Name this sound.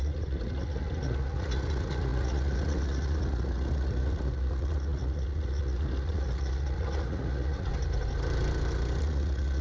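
ATV engine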